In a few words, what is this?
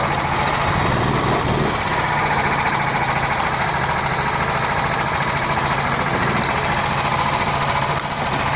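go-kart engine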